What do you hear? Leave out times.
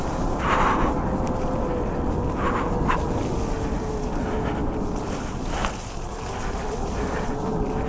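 Talaria X3 electric dirt bike's motor whining steadily while riding along a dirt trail, its pitch wavering slightly with the throttle, under a rumble of wind noise on the microphone.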